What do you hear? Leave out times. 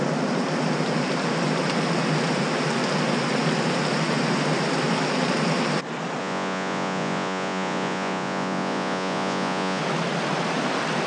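Creek water rushing over small rock-ledge cascades, a steady splashing rush.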